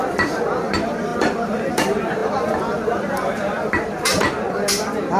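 Butcher's cleaver chopping beef on a wooden stump block: about nine sharp, irregular chops with a pause in the middle.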